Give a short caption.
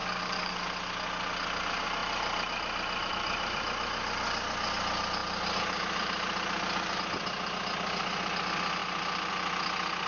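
John Deere 160D LC excavator's diesel engine running steadily, heard close to the machine.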